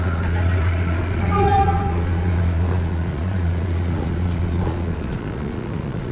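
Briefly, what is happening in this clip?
PNR passenger train passing close by.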